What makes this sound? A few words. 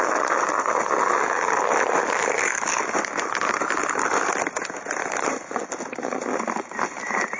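crackle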